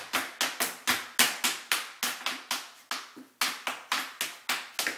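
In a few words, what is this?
tap shoes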